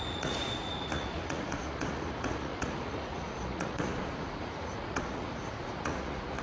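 Writing on a board: faint, irregular taps and short scratches as the letters are stroked out.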